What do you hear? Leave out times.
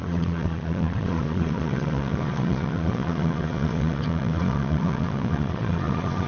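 Steady engine and road drone inside a car's cabin at highway speed, about 120 to 140 km/h, with a constant low hum.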